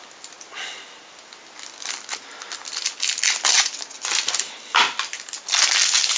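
Plastic shrink-wrap on a KeyForge deck box crinkling and tearing as it is peeled off by hand, in a run of crackly bursts starting about one and a half seconds in, with a sharp click about four and a half seconds in.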